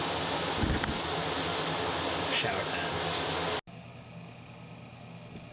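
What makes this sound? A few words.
toothbrush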